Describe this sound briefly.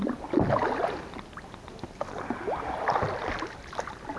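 Oars rowing an inflatable boat: the blades splash and swish through the water in several strokes, with sharp knocks of the oars in their oarlocks.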